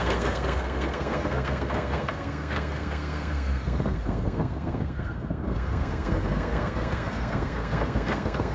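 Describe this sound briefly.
Caterpillar 963 track loader driving on its steel tracks: the diesel engine runs steadily, its note shifting a couple of times, over a continual clanking and clicking of the track links.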